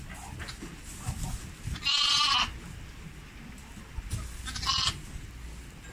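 Young lamb bleating twice: a wavering call of about half a second, then a shorter one about three seconds later.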